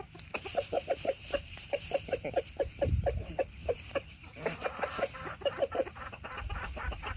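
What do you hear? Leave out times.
A flock of chickens, a rooster and hens, clucking as they forage.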